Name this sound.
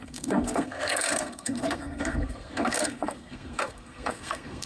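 cockatiel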